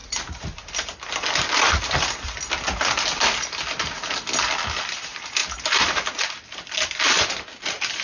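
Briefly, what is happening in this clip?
Crinkly plastic package wrapping being torn open and crumpled by hand, in irregular rustling bursts with a couple of short pauses.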